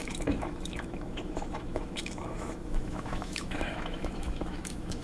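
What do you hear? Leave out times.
A person slurping up noodles and chewing close to the microphone, with short hissy slurps and small wet clicks of the mouth.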